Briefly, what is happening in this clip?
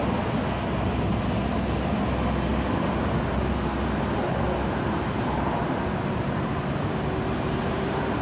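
Steady road traffic noise, a continuous rush of tyres and engines, with a few faint engine tones that slide in pitch as vehicles pass.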